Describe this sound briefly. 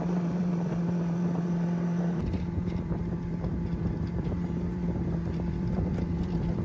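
Yamaha four-stroke outboard motor running steadily at speed, pushing the boat across the river. Its even drone is mixed with the rush of wind on the microphone.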